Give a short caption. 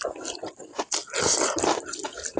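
Close-miked eating sounds as rice and mashed vegetable bharta are eaten by hand: wet chewing broken by irregular crisp crunches.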